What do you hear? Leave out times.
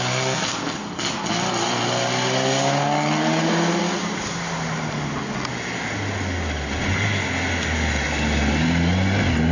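Rally car engines revving hard as the cars drive through bends one after another, the pitch climbing through the gears and dropping sharply on lifts and downshifts.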